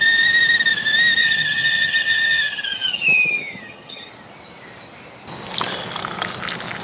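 Metal whistling kettle whistling at the boil with one steady shrill note, which falls in pitch and dies away about two and a half to three and a half seconds in. Near the end comes a spell of hiss and clicks.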